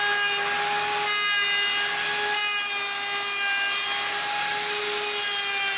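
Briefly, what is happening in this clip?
Large D-handle wood router running at full speed with a steady high whine, its bit cutting a profile along the edge of a wooden board.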